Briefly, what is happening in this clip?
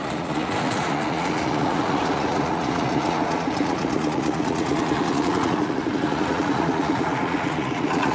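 Single-cylinder diesel engine of a concrete mixer running with a steady rapid chugging.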